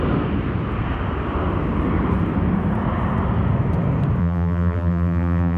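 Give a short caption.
The twin Rolls-Royce BR710 turbofans of a Bombardier Global 5000 business jet at takeoff climb power, a deep steady rumble that slowly fades as the jet climbs away, its higher hiss thinning out first.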